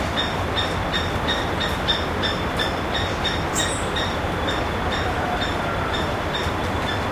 Seriema bird on early (sunny) morning in the interior of Minas Gerais, Brazil.